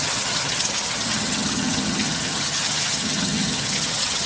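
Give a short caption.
Heavy rain pouring down in a thunderstorm, a loud steady hiss, with low rolls of thunder rumbling several times.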